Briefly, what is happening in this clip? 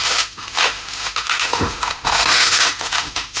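Clear plastic packing wrap crinkling and tearing as it is cut and pulled off a small ceramic bonsai pot, in irregular bursts.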